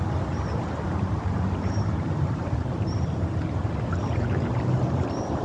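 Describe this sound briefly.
Steady low rumble of wind on the microphone and fast-running canal water.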